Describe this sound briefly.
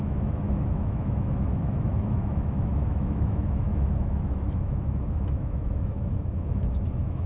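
Cab driving noise from a Scania S650 V8 truck on the move, a steady engine and road hum.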